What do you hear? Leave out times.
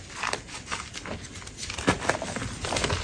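Hands crushing and squeezing chunks of gym chalk in loose powder: soft, irregular crunching and crumbling, with scattered sharper crackles as pieces break apart.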